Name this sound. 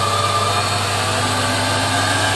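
sewing machine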